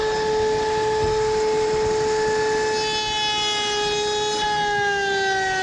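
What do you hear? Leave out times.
Band saw cutting a purpleheart board: a loud, steady whine over a rough rasp, the pitch sinking slowly as the blade works through the hardwood.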